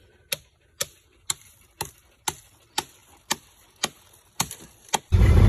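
A claw hammer driving fence staples into a tree trunk to hold the fence wire: about a dozen sharp blows, two a second. Near the end it cuts to the loud, steady rumble of a farm utility vehicle being driven.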